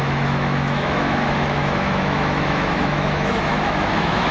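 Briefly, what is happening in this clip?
John Deere pulling tractor's engine running loud under full load down the track.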